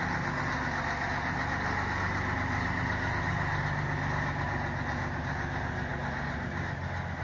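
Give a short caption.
Scania 113H Top Line truck's straight-six diesel engine running as the tractor unit rolls slowly past, growing louder as it comes close and easing off a little as it pulls away.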